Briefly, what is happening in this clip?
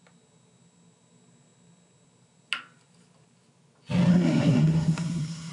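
A water heater's gas control valve clicking as its standing pilot is relit.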